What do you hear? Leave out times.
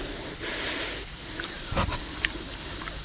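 Chicken mince frying faintly in oil in a non-stick pan, with a plastic spatula scraping and tapping against the pan as it is stirred. A few sharp taps stand out.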